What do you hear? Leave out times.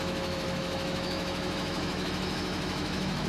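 Heavy diesel engine of a mobile crane running steadily as it lifts counterweight slabs.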